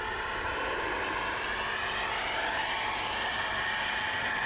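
Electric 600-size radio-controlled helicopter (Align T-Rex 600E under a scale MD500E body) flying low, its motor and rotor whine rising in pitch and getting louder about two seconds in.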